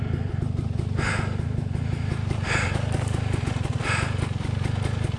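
Dirt bike engine idling steadily with a fast, even pulse. A short hiss comes about every second and a half over it.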